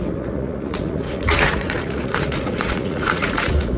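Plastic and foil packaging crinkling in short bursts as Liquid IV drink-mix stick packets are handled and sorted, loudest about one and a half seconds in and again near the end, over a steady low hum.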